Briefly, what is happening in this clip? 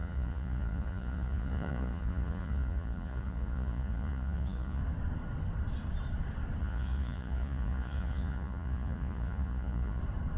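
Running noise of a JR Kyoto Line local electric train at speed, heard from inside behind the driver's cab: a steady low rumble of wheels on rail with a faint whine above it.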